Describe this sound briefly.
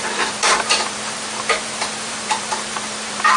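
Irregular light clicks and taps of plastic and metal parts being handled while a 3D printer frame is assembled by hand.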